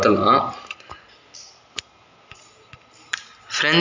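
A few faint, isolated clicks, about five, scattered across a near-silent pause between stretches of a man's speech.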